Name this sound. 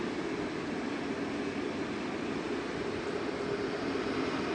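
train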